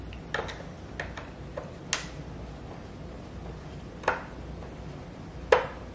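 Hand disassembly of a Roomba robot vacuum: plastic parts and a screwdriver click and tap, about six sharp, scattered clicks with the loudest about five and a half seconds in.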